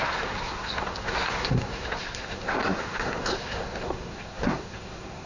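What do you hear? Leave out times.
Irregular water sloshing and splashing as someone works in swamp water beside a wooden canoe, with several knocks against the canoe's wooden hull.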